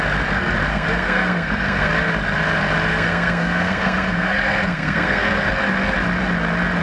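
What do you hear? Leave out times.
Onboard sound of a 360 winged sprint car's V8 engine running hard while lapping a dirt oval.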